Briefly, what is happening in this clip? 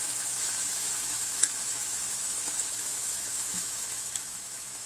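Brussels sprouts sizzling in a hot frying pan as they sauté with balsamic vinegar.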